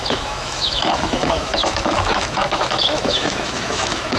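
Irregular clicks and knocks, a dozen or more scattered through, with a few brief high chirps of small birds in between.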